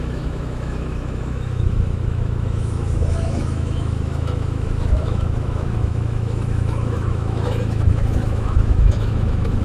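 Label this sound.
motorcycle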